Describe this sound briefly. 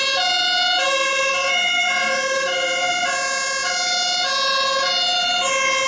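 German fire engine's two-tone siren (Martinshorn) sounding on an emergency run.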